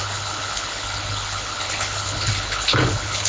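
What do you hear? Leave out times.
Arancini (breaded rice balls) deep-frying in hot oil in a small stainless-steel saucepan.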